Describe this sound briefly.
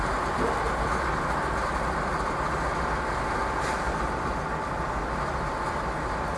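Heavy diesel equipment running steadily at a rail site.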